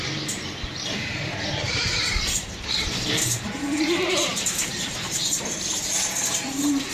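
Goats bleating: one longer call about halfway through and a shorter one near the end.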